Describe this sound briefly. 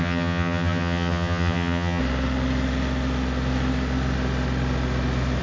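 Yanmar EF393T four-wheel tractor's diesel engine running steadily under load as it drives a rotary tiller through wet paddy mud.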